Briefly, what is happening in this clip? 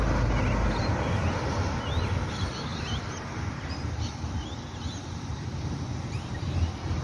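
Road traffic.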